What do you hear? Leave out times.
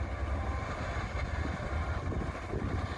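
Combine harvester running steadily while cutting wheat, a continuous engine rumble with an even mechanical hum.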